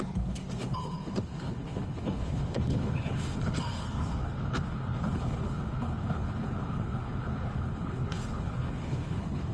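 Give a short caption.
Steady engine and road hum inside a car's cabin, with a few clicks and knocks from the phone being handled.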